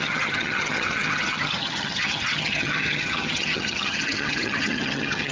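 Water pouring in a steady stream from a plastic bucket into the neck of a plastic poultry waterer jug as it fills, with a brief knock near the end.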